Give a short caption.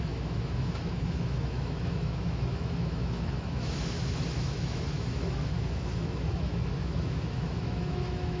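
Hankyu 8300-series commuter train standing at a platform with a steady low rumble from its equipment, while its air-operated doors slide shut amid several bursts of compressed-air hiss.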